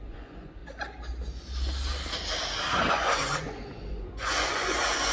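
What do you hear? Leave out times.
A man blowing up a latex balloon.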